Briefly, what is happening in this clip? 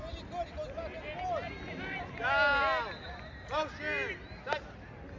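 Sideline voices: spectators and players calling out across the field.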